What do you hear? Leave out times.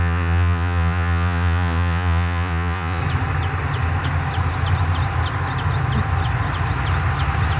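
Shantui DH17C2 bulldozer with its diesel engine running steadily, and a rhythmic run of short, high squeaks of the kind crawler tracks make while moving.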